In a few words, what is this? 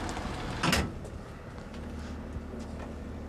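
door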